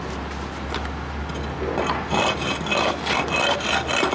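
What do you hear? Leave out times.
A hand tool scraping dirt and grit off the metal frame of a storm-drain inlet, cleaning the grate seat. The rapid, gritty strokes come in three bursts of scraping with short pauses between them.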